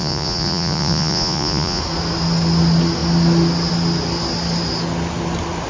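Insects buzzing steadily in a high pitch, cutting off abruptly about four and a half seconds in, with a low steady hum beneath.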